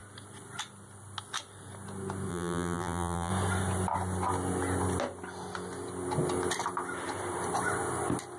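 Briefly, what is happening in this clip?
Old knife scraping old gasket material off a metal thermostat housing cover: irregular scrapes with sharp clicks and taps of the blade on the metal.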